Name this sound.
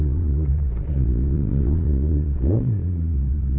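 motorcycle engine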